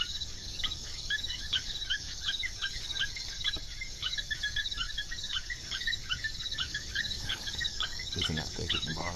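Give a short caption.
Coyotes yipping and howling in a rapid chorus of short, high, up-and-down calls.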